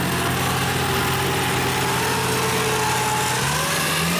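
Kubota DC-70 combine harvester's diesel engine running steadily as the machine travels, its note stepping up in pitch near the end.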